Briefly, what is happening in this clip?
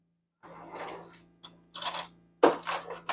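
Kitchen utensils clinking and clattering as a cutlery drawer is rummaged through, with dishes knocking.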